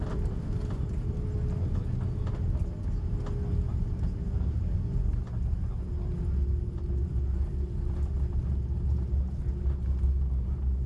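Airbus A330 cabin noise on the landing roll: a steady low rumble from the engines and the wheels on the runway, with a faint hum that steps down in pitch about halfway through.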